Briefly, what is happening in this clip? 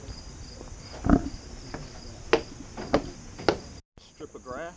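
Insects trilling steadily in high, dense vegetation.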